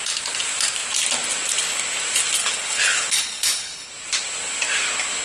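Metal hand tools clicking and clinking as a hand impact driver with a bit is fitted to an engine's ignition plate bolt. Two sharp metal knocks, about a third of a second apart, come a little past halfway and are the loudest sounds.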